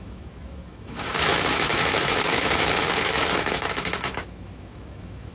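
Split-flap display modules of a stepper-driven flip clock flipping their cards together: a fast, dense run of flap clacks starting about half a second in and lasting about three seconds, thinning to a few separate clicks before it stops.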